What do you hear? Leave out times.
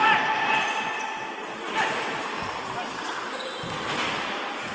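Futsal ball being kicked and bouncing on the indoor court, with repeated sharp knocks, amid players shouting to each other in a large sports hall.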